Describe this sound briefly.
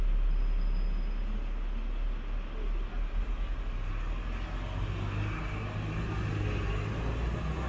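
Hong Kong double-decker tram running along the street, heard from on board: a steady low rumble of the car on its rails that swells and eases several times.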